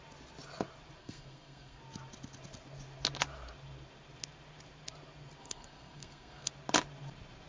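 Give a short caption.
A felting needle working into a needle-felted wool cat face.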